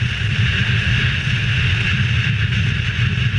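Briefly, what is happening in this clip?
Adventure motorcycle engine running steadily at cruising speed, heard through a helmet-mounted camera's microphone with wind rush over it.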